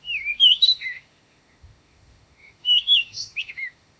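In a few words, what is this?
bird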